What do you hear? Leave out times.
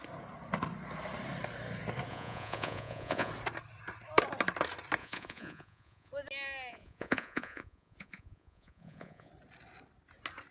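Skateboard wheels rolling on concrete.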